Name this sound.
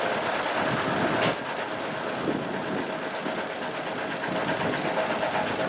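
car engine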